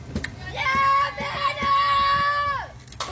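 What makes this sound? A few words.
softball bat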